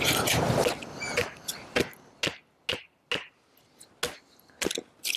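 About a dozen sharp wooden knocks, irregularly spaced and mostly about half a second apart: a stick with a small folding knife's blade wedged in it is being knocked on a wooden stump to split it.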